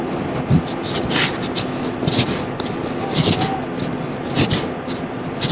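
Irregular scratchy rustling: many short scrapes at an uneven pace, several a second, over a steady low hum, with a faint voice-like call just after the start and another about three and a half seconds in.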